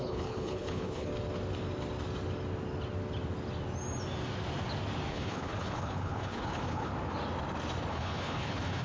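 The last church bell tone dying away over the first second or so. After it comes steady outdoor noise with an occasional bird chirp, and traffic noise swelling near the end.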